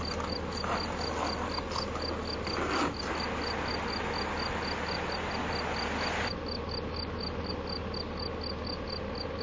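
A cricket chirping steadily in a regular rhythm, about three to four short chirps a second, as night ambience. A background hiss under it drops away about six and a half seconds in, and there is a brief noise about two and a half seconds in.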